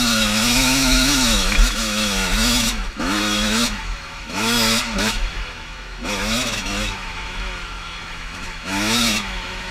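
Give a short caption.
Kawasaki KDX200 two-stroke dirt bike engine with an FMF expansion-chamber pipe, ridden up a rocky hill.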